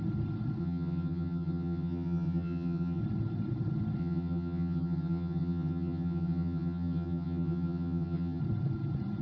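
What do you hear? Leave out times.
Boeing 777-200's engines and the rush of air heard from inside the passenger cabin in flight: a steady loud drone, heaviest low down, with a thin steady whine above it.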